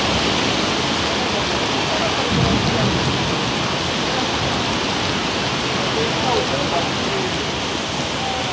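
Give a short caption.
Torrential monsoon rain and fast-flowing floodwater rushing across a road: a steady, loud rush of water.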